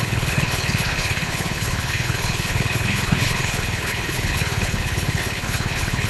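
Motorcycle engine running steadily at low revs, with no revving up or down.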